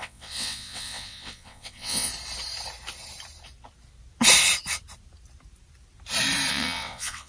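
A man's soft, audible breathing between bites: breathy exhales, a short sharp puff of breath a little past halfway, and a longer breathy exhale near the end.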